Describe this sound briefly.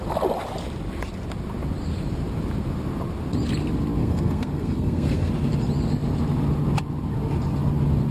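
Steady low noise of a small fishing boat on calm water.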